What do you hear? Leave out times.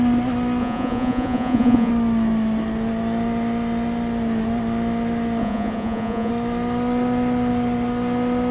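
Suzuki GSR750's inline-four engine through a Yoshimura R11 exhaust while riding, heard from the rider's seat. The note holds mostly steady.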